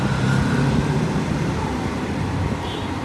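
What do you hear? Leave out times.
A steady low background rumble.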